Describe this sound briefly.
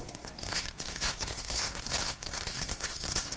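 Hands tearing open the wrapping on a box and foil pack of 2017 Panini Origins football cards: tearing and crinkling of the wrapper with scattered sharp clicks and rustles.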